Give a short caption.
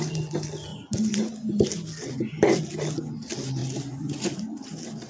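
Stone pestle grinding shallots, garlic, chilies and salt on a flat volcanic-stone mortar (Indonesian cobek and ulekan). It makes a continuous gritty scraping with frequent sharp knocks as stone strikes stone.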